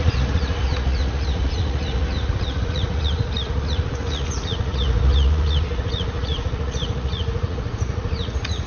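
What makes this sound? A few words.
bird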